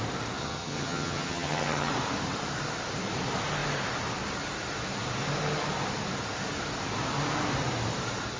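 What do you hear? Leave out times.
CIMTECH CNC router running: a steady rushing noise with motor hums that come and go as the gantry and head travel over the table.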